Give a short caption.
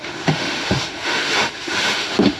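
Wooden battens being handled on a plywood box: scattered knocks and taps of wood on wood.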